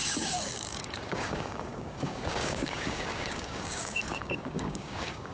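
Spinning reel's drag giving line in short spells, with scattered clicks and knocks from the reel and rod, while a hooked striped bass pulls against the bent rod.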